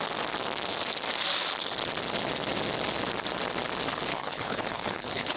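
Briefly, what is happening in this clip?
Rushing wind and road noise on a motorcycle-mounted camera while riding, a loud, even roar with no clear engine note.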